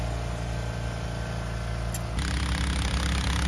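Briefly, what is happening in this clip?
Garden tractor engine running steadily.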